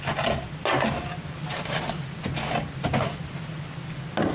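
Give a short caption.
Split firewood being laid into a brick oven: logs scraping and knocking against the brick and against each other in short, irregular bursts.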